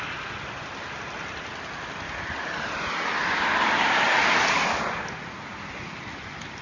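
A car passing on the street. Its tyre and road noise rises over a couple of seconds, peaks a little past the middle and then fades away.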